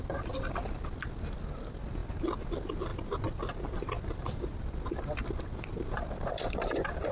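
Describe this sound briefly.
Close-miked eating sounds: chewing and wet mouth smacks while eating rice and fish by hand, with fingers pressing and scraping food on a plate.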